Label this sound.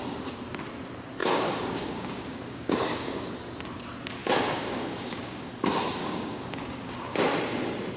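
tennis ball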